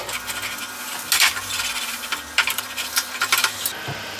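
Pastry brush dabbing oil into silicone baking moulds, with scattered light clicks and ticks and one sharper click about one and a half seconds in.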